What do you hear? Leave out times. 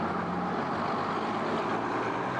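Street traffic: cars and buses moving slowly past.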